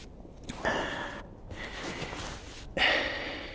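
A man breathing close to the microphone: two audible exhalations, about two seconds apart.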